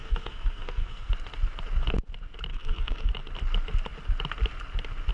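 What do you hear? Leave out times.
Wind buffeting the microphone over a steady low rumble and constant rattling, from a mountain bike being ridden over a rough trail.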